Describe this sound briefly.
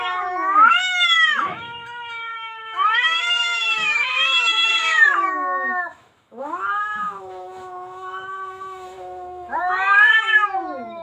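Two cats in an aggressive standoff, threatening each other with long yowls that waver up and down in pitch.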